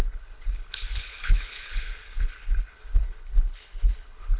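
Footsteps of a player walking briskly on a concrete floor, picked up through the worn camera as low, regular thuds about two a second, with a few light clicks of gear.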